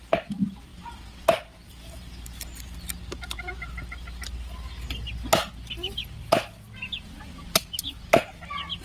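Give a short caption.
Heavy machete-style blade chopping chicken meat on a wooden board: about seven sharp chops at uneven intervals, with short faint calls in the background between them.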